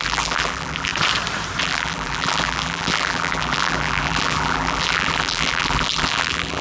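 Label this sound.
footsteps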